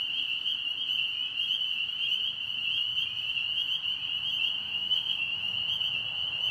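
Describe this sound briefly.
A dense chorus of pond frogs calling: many high-pitched notes overlapping into one steady, unbroken din.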